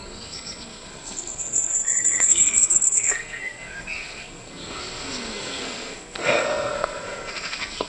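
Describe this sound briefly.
Several songbirds singing at once in a garden morning chorus: short chirps and warbled phrases come one after another.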